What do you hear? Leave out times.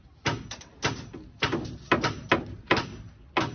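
Steel rebar stirrups clinking against each other and against the main bars as they are worked onto a beam's rebar cage.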